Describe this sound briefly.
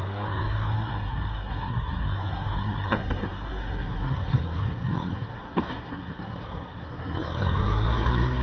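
Kubota M6040SU tractor's four-cylinder diesel engine running under load as it pulls a disc plough through the soil, its pitch rising and falling now and then. A few sharp knocks stand out.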